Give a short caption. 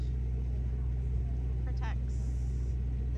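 Sailboat's engine running with a steady low drone.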